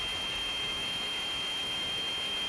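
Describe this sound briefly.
A steady high-pitched whine, one unchanging tone held over a faint even hiss.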